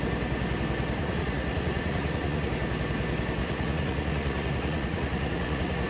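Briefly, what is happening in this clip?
Engine-driven rice milling machine running steadily.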